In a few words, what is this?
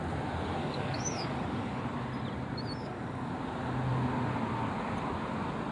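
traffic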